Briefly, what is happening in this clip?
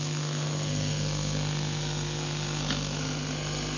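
A steady electrical hum with hiss that swells and fades slowly.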